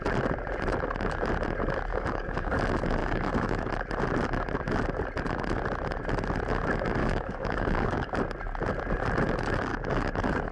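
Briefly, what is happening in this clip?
Steady rush of wind and road noise from riding a bicycle, with frequent small knocks and rattles, as heard through an action camera's microphone.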